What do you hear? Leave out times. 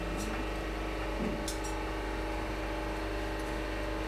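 Hydraulic press running with a steady hum from its pump while the ram crushes a padlock, with a few sharp cracks as the lock gives way.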